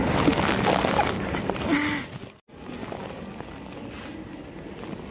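Plastic shopping bags crinkling and rustling as groceries are handled and packed. The sound cuts off sharply about two and a half seconds in, and a quieter steady background follows.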